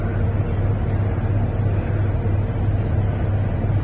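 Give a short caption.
Steady low hum of a bus's engine inside the passenger cabin, with people's voices talking over it.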